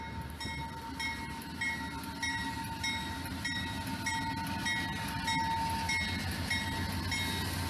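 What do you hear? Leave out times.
Canadian National diesel locomotives rolling slowly past, their engines rumbling louder as they draw level.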